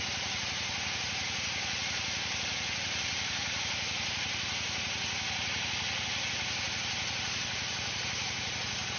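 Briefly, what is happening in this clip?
Band sawmill running steadily, its blade sawing lengthwise through a coconut-wood cant over a continuous machine drone.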